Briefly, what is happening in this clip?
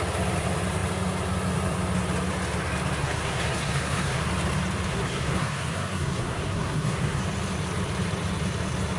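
Kubota rice combine harvester's diesel engine running steadily as the machine cuts and threshes rice: a constant low drone under a broad rushing noise, growing slowly quieter.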